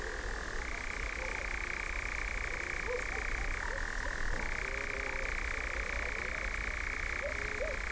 a late evening recording of a European nightjar (or common goatsucker). It was flying from one grove to another and continuing its call. away in the distance someone tormenting a chainsaw. dogs barking (roland r-07)